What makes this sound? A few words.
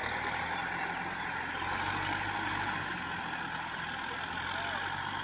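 tractor engine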